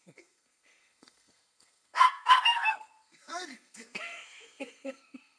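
A Maltese dog barking in a quick burst of high, yappy barks about one and a half seconds in, followed by a few shorter, lower barks near the end.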